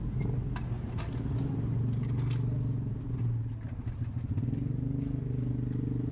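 A motor vehicle engine idling close by, a steady low hum, with a few sharp metallic clicks and clacks in the first few seconds as a steel wheel clamp is fitted to a truck's front wheel.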